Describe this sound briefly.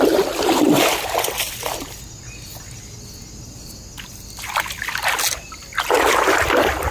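Shallow river water splashing and sloshing in three irregular bursts.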